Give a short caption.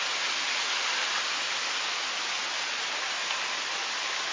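A steady rushing hiss, even and unbroken.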